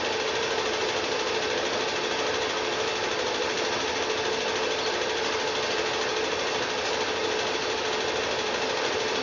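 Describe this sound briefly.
Cine film projector running.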